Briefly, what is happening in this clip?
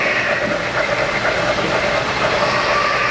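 O-scale three-rail model trains running on the layout, with a steady rolling rattle of wheels on the track under a busy hall din.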